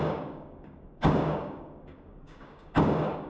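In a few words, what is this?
pistol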